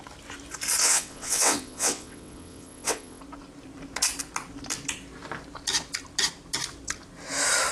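Close-miked mouth sounds of eating spicy stir-fried instant noodles: slurping a mouthful, then wet chewing with a scattered run of short, sharp smacks and clicks. There is a longer breathy sound near the end.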